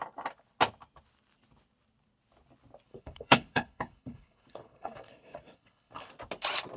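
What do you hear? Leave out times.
Scattered metal clinks and knocks from a socket ratchet and loose seat bolts being handled.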